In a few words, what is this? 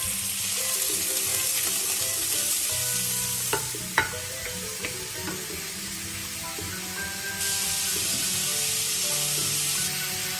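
frying food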